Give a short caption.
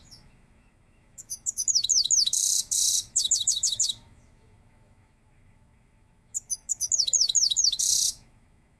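Caged grey-headed goldfinch singing.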